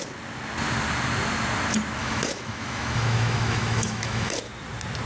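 Softball bat striking pitched balls: three loud, sharp cracks about two seconds apart, each with a fainter click about half a second before it, over steady outdoor noise.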